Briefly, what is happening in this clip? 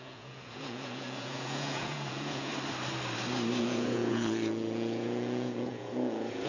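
Mitsubishi Lancer hill-climb race car's engine revving hard through the gears. Its pitch climbs and drops back again and again at each shift, with a few sharp cracks along the way.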